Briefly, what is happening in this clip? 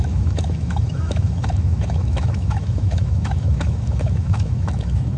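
Steady low rumble on the microphone, with scattered small, irregular clicks and crunches from walking outdoors.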